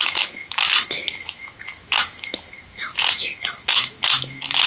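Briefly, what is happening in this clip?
Plastic clicking and clacking of a 3x3 Rubik's Cube's layers being turned quickly by hand during a solve.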